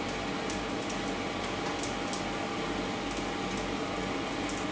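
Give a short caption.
Steady hum of a kitchen fan over a large stainless steel pot of rice at the boil, with faint light ticks scattered through.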